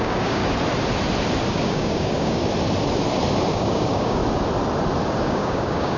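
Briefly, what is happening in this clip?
Ocean surf breaking and washing up onto a sandy beach.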